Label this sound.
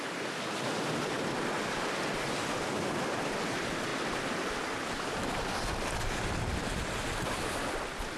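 ocean waves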